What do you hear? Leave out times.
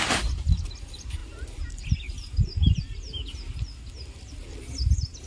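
Small birds chirping in quick, short, downward-sliding notes.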